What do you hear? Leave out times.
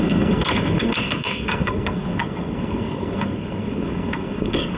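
Sharp plastic clicks as a replacement pickup roller is worked onto its shaft inside an HP LaserJet P2055 printer.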